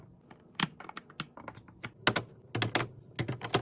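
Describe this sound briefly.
Restocking sounds from several short clips: sharp clicks and clinks of glass jars and plastic scoops, and crinkling packaging.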